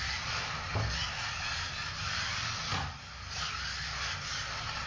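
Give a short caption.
Kyosho Mini-Z electric RC cars running laps: a steady high-pitched whir of their small motors and gears that keeps up throughout.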